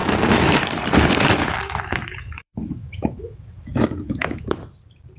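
A parcel being opened: packaging crunches and crackles for about two and a half seconds. After a brief break come a scattered series of sharp clicks and snaps, the sharpest one near the end.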